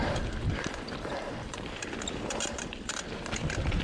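Cannondale Scalpel mountain bike rattling over rough trail, giving many short irregular clicks and squeaks over tyre and wind rumble. The squeaks come from the bike itself and are a fault the rider has yet to fix.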